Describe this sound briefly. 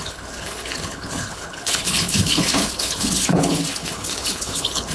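Kitchen tap running into a sink while dishes are hand-washed, with scattered clinks and knocks of dishware.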